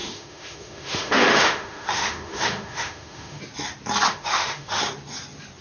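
A hand working dry flour mix in a stainless steel bowl: a series of rubbing and scraping strokes, the loudest about one and a half seconds in.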